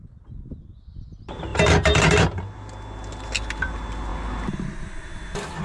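Cookware clattering loudly for under a second, about one and a half seconds in, during cooking prep, then a steady low hum with a faint high whine and a few light clinks.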